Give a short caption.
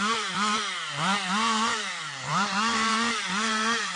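Husqvarna 560XP two-stroke chainsaw limbing a felled tree.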